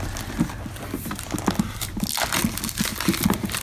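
Plastic shrink wrap being torn open and peeled off a board game box. Faint handling rustles at first, then louder crinkling from about halfway through.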